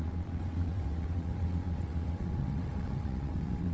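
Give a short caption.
Inboard 5.7-litre Chevrolet V8 of a ski boat running under way at steady speed, with the wake churning behind the stern; it grows gradually a little louder.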